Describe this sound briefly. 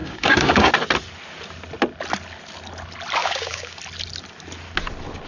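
Irregular knocks and scrapes on the plastic hull of a fishing kayak while a speckled trout is handled in the cockpit.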